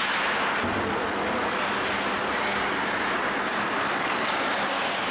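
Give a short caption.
Steady, loud, rushing noise of an ice hockey rink during play, with a low steady hum underneath.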